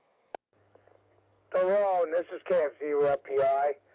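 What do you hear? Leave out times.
A two-metre FM repeater transmission heard on a ham receiver: open-carrier hiss with the low hum of the repeater's 100 Hz PL tone. It drops after a short beep.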